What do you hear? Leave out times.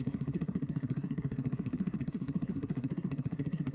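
Small boat's engine running steadily and loudly.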